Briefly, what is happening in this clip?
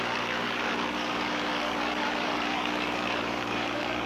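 Massey Ferguson 241 tractor's three-cylinder diesel engine running steadily at a constant pitch under heavy load, pulling a fully loaded 11-tine cultivator in first high gear.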